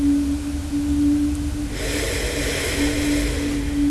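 A woman's slow, audible in-breath of about two seconds, starting about halfway through, over a steady low hum.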